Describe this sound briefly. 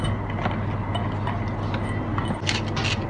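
Metal spoon scraping and clinking against a stainless steel bowl as a paprika-and-oil marinade is stirred.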